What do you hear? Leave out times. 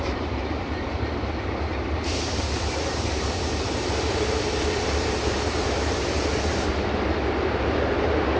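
Diesel locomotive idling, a steady low rumble and hum.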